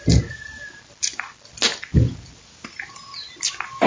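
A Java macaque grooming a person's hair right by the microphone: about six sharp clicks and two duller soft thumps, spread irregularly over a few seconds of near quiet.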